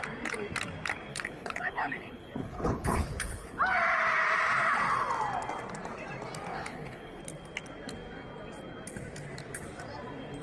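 Sabre fencing exchange: a rapid run of sharp metallic clicks from blade contact and foot stamps on the piste. About three and a half seconds in comes a loud shout, held for about two seconds and falling away: a fencer's cry as the deciding 15th touch lands.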